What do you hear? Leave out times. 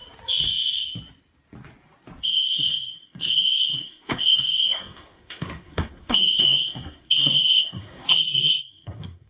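Fire alarm system sounders sounding the temporal-three evacuation pattern during a walk test.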